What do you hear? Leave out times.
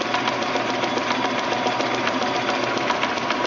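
Metal lathe running and taking a cut on a metal pulley blank held in the chuck, with a steady high whine over the noise of the machine and the cut.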